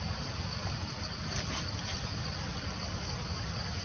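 Steady outdoor background: a continuous low rumble under a steady high-pitched buzz, with no distinct event.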